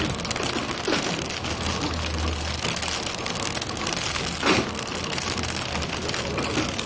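Automatic packing machine running, sealing and wrapping packets on its conveyor: a dense, steady clatter over a low hum, with a louder knock about every three and a half seconds.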